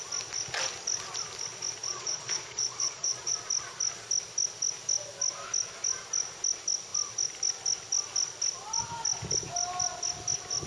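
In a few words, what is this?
insect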